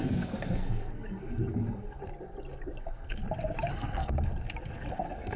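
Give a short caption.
A scuba diver's exhaled breath bubbling out of the regulator underwater, in three long bursts.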